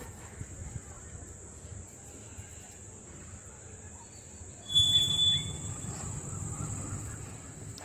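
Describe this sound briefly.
Insects chirring in a steady high-pitched drone.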